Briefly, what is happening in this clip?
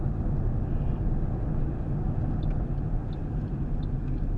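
Car road noise heard from inside the cabin while driving: a steady low rumble of tyres and engine.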